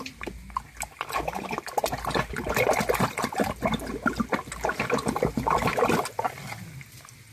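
Wet mud squelching and muddy water sloshing as a gloved hand digs and gropes down through a mud hole: a dense run of squishes and splashes that builds about a second in and dies down near the end.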